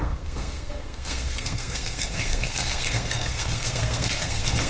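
Wet cake batter of egg, yogurt, oil and brown sugar being mixed by hand in a ceramic bowl, a sloshing, clicking stir that starts about a second in.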